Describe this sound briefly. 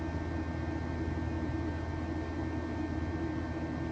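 Cabin noise inside a Boeing 737-800 in flight: the steady drone of its CFM56 turbofan engines and the airflow, with a few thin, steady whining tones above it.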